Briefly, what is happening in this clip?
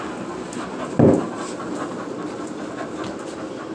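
American pit bull terrier panting quietly.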